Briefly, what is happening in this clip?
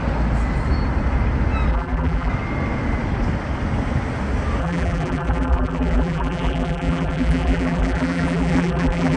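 Bombardier Flexity 2 tram running in on street track and slowing to a stop, over a steady low outdoor rumble of traffic.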